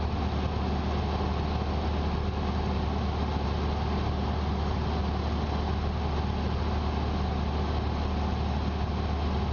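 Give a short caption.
A single-engine propeller airplane's engine and propeller running steadily in flight, heard from inside the cockpit as a loud, even drone.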